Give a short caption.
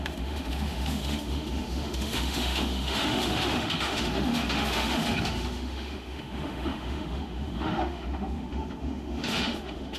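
Hyundai 210 crawler excavator's diesel engine running steadily under load while its bucket digs and scrapes through red earth and rock.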